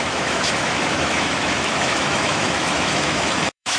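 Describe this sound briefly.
Spring water running steadily from a metal fountain spout and splashing into a stone basin.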